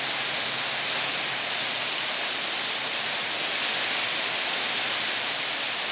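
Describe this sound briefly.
Heavy downpour: a loud, steady hiss of rain falling on a flooded road and pavement.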